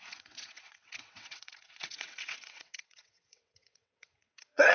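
Clear plastic packaging around a camera lens filter crinkling as it is handled, then near the end a sudden loud sneeze, put down to allergies.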